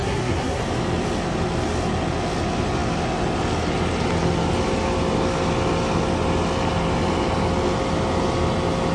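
2007 Heil QuietComfort 2.5-ton AC condenser running steadily: the Copeland reciprocating compressor hums together with the three-blade condenser fan. A constant hum with a few held tones, and the fan's air buffets the microphone held directly over it.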